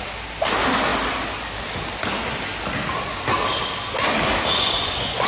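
Badminton rally: rackets striking a shuttlecock with sharp, echoing cracks, several in a row, the loudest about half a second in, just after four seconds as a jump smash lands, and near the end.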